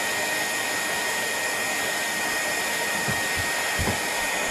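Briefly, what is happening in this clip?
Canister vacuum cleaner running steadily, a whooshing hiss with a high whine, with a few soft knocks as the floor nozzle and hose bump on the hardwood floor.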